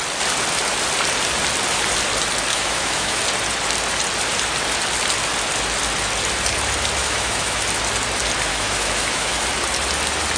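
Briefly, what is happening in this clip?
Gentle rain falling steadily: an even hiss with scattered ticks of single drops.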